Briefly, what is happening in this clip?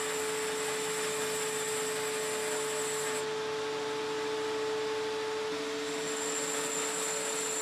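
Bandsaw running with a steady hum while its blade cuts through a thick block of black walnut.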